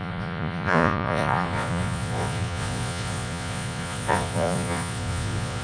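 A spatula stirring and scraping chopped onions frying in a nonstick wok, over a faint steady sizzle. The spatula knocks sharply against the pan about a second in, the loudest sound, and lightly a few more times later.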